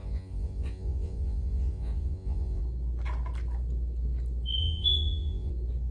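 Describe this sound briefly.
Eating by hand.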